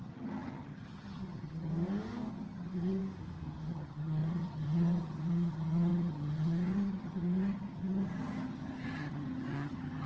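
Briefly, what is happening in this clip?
Cars drifting on a track: engines revving up and down over and over, with bursts of tyre squeal.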